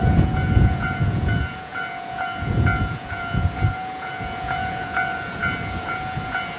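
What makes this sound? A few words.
train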